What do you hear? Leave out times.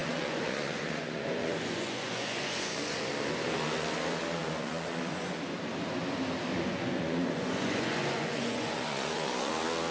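Several 450cc four-stroke single-cylinder flat-track motorcycles racing together, their engines overlapping and repeatedly rising and falling in pitch as riders roll off for the turns and get back on the throttle.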